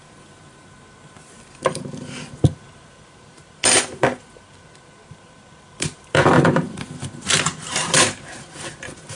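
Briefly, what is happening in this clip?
Handling noise from work on a tablet display with double-sided acrylic tape: scattered clicks and taps and short scraping rustles.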